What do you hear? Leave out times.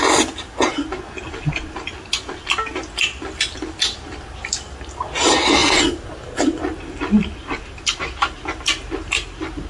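A person slurping and chewing maratang noodles.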